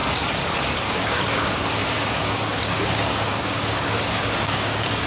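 Steady outdoor background hiss, with a few faint clicks near the end.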